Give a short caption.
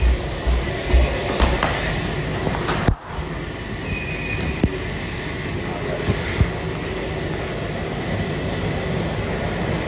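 Steady room noise with a few sharp clicks and knocks from a phone being handled and moved around.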